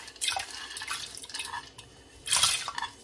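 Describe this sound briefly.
Wet split pigeon peas (toor dal) and red lentils (masoor dal) tipped from a plastic bowl into water in an aluminium pressure cooker.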